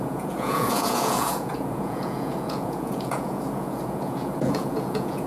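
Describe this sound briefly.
Eating sounds at a table: a spoon clinking against a small bowl of grated yam (tororo) as it is eaten from.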